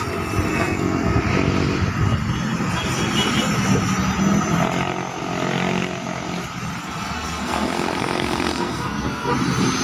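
Busy road traffic, mostly motorcycles and cars: engines passing continuously, their hum swelling and fading.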